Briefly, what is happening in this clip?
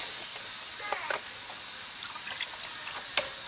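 Sharp plastic clicks and knocks of PVC pipe and fittings being handled and pushed together, over a steady high hiss.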